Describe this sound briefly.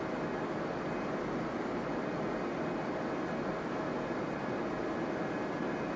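Aircraft engine noise: a steady drone with a thin, constant whine.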